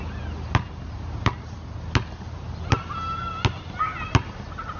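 Basketball dribbled on a concrete path: seven sharp, even bounces, a little under a second apart.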